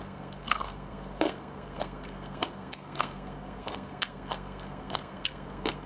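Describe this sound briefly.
Close-miked mouth sounds of biting and chewing crisp raw vegetables such as green Thai eggplant and lotus stem.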